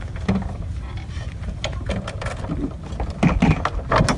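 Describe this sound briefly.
A few scattered clicks and knocks from a parked motorbike being handled as its riders climb off.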